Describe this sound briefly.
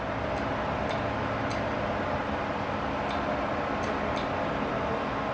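Graziano 20-inch swing lathe running, with a steady mechanical hum and whine from its gearing.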